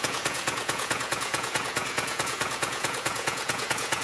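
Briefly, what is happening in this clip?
LH M249 electric foam blaster firing on full auto.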